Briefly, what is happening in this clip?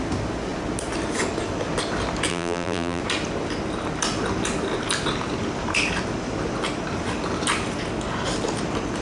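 Close-miked eating sounds of a large sauced squid being torn by hand and chewed: many short, irregular clicks, smacks and cracks over a steady hiss.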